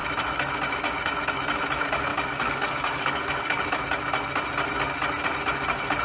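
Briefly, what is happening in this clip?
Vertical milling machine with a face mill taking a steady roughing cut along a steel angle: a constant machine drone with the cutter's chatter and several steady tones.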